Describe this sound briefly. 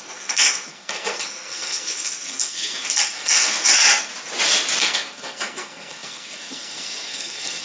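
A K'Nex fruit machine's plastic mechanism at work: irregular clicks and clacks as its number reels turn and its parts move.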